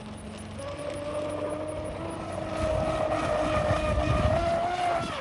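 Arrma Zelos 48 RC catamaran's brushless motor whining at full speed on 8S power, getting louder as the boat runs past. Its pitch drops near the end as it goes by, over a rushing hiss of spray.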